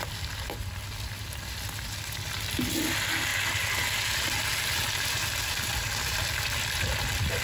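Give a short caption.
Stir-fried eel and ginger sizzling in a hot steel wok as a metal spatula scrapes and scoops it out.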